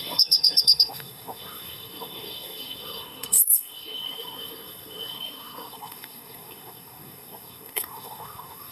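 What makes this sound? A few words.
monkey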